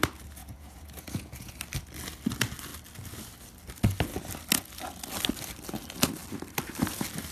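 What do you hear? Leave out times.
Plastic shrink-wrap being pulled off a cardboard box and crumpled, an irregular crinkling with sharp crackles.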